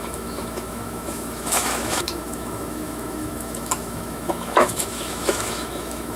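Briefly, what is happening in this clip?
Close-up eating sounds of someone biting and chewing fried chicken wings: quiet, wet mouth noises with scattered short smacks and clicks.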